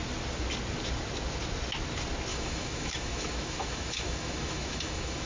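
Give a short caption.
Scattered sharp clicks and ticks from the Dual 1228 turntable's changer mechanism as its levers and cam are worked by hand.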